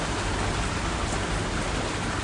Rainfall on a wet day
field-recording, Rain, Storm, Weather